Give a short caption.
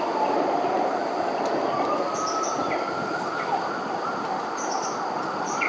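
Outdoor ambience of a steady high-pitched insect drone with scattered short bird chirps.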